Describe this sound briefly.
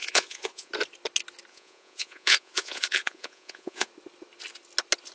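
Small objects being handled and put away on shelves: scattered clicks, clatters and rustling, busiest in a few short stretches, over a faint steady hum.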